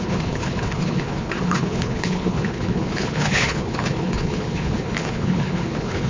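Small plastic zip-lock bags of round diamond painting drills being handled and shuffled: soft crinkling and light clicking, with one louder rustle about three seconds in.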